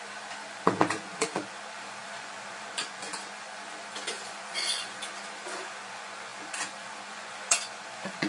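Stainless-steel utensils clinking and knocking as they are handled and stacked at a steel sink. A quick cluster of loud clanks comes about half a second in, followed by scattered single clinks of metal on metal.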